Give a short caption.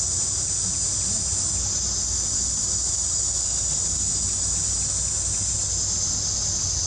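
Steady high-pitched chorus of forest insects shrilling without a break, swelling slightly now and then, over a faint low rumble.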